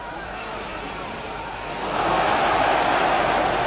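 Crowd noise from a large boxing-arena audience, swelling and getting louder about halfway through as the fighters exchange punches.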